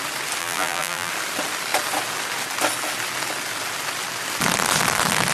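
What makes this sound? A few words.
rain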